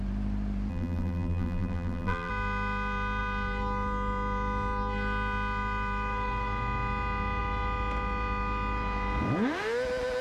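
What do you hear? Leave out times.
Sport motorcycle engine idling at a standstill.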